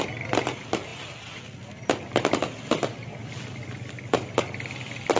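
Aerial fireworks bursting: irregular sharp bangs and pops. A quick run of them comes near the start, then a lull of about a second, then more clusters through the middle and near the end.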